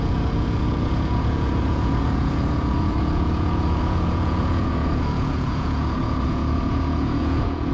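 Motorcycle engine running steadily while riding along a road, with wind and road noise. The engine note shifts slightly partway through.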